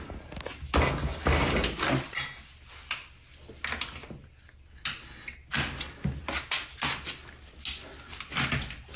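Metal clicks and clunks of a Smith & Wesson Response carbine being opened up by hand, its parts knocking and sliding as it is taken apart. The loudest knock comes about a second in, followed by a quieter stretch and then more quick clicks.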